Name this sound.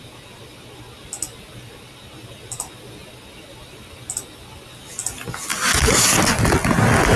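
computer mouse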